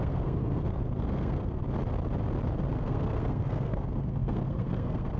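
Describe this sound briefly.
Cruiser motorcycle's engine running steadily at road speed, heard from the rider's seat with wind rushing over the microphone.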